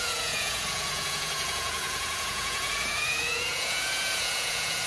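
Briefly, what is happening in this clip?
Electric diamond core drill on a bracket stand running while cutting a core hole into a wall.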